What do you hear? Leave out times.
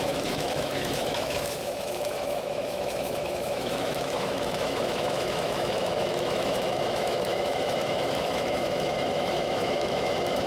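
Slices of radish cake frying in oil in an iron wok over a gas burner: a steady sizzle over the even rush of the burner flame.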